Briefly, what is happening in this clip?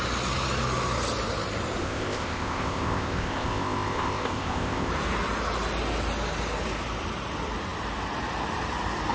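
Road traffic going by.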